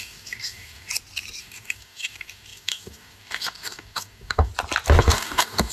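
Hands handling small rolls of nail transfer foil in a clear plastic compartment box: scattered light plastic clicks and rustles, growing busier partway through, with a few heavier knocks about four and a half seconds in.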